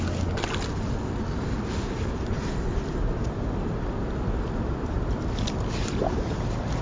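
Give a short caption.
Shallow river water splashing and sloshing as a hooked chum salmon is released.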